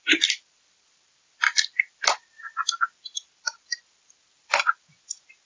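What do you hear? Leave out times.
Scattered faint clicks and taps of a small screw and a screwdriver against the hard plastic underside of a computer mouse as the screw is set in its hole and turned.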